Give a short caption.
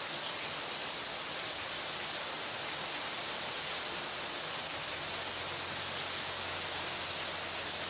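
Heavy rain pouring steadily, a dense even hiss.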